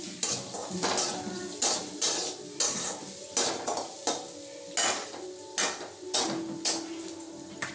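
Metal spoon scraping and knocking against a metal kadai while stir-frying onions, about two strokes a second, with a light sizzle underneath.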